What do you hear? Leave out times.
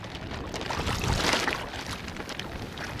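Shallow seawater sloshing and swishing around a person wading in waders, in repeated surges, with wind buffeting the microphone as a low rumble.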